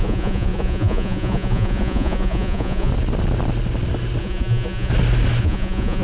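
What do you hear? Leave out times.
Small boat's outboard motor running under way, a steady low drone with rushing water and wind on the microphone.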